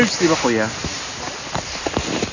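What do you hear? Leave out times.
A person talking briefly some way off, quiet against faint outdoor background, with a few scattered soft clicks.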